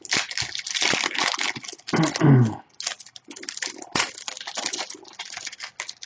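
Plastic wrapper of a trading card pack crinkling and crackling as it is torn open and handled, with many sharp clicks; it stops shortly before the end.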